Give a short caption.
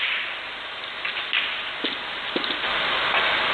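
Snooker balls clicking during play: sharp, separate clicks of the cue tip on the cue ball and of ball striking ball, five or six in all, with a couple of duller knocks among them.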